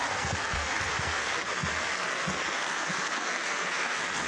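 Large audience applauding steadily, with a few scattered low thumps underneath.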